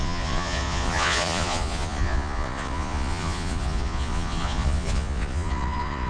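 Wltoys 12429 RC buggy's 550-size electric motor and drivetrain running as it drives, with a faint steady whine near the end. Wind rumbles on the microphone throughout, and there is a brief rush of noise about a second in.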